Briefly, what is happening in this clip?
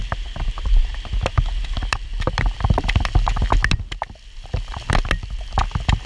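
Rain striking the camera: dense, irregular ticks of raindrops hitting the housing over a steady hiss of rainfall on a wet road.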